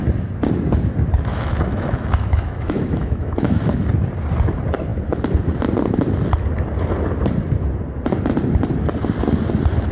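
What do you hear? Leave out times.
Fireworks display.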